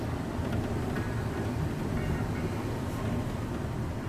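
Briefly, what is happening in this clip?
Yokohama Seaside Line rubber-tyred automated guideway train running, heard from inside the car: a steady low rumble with a few short clicks.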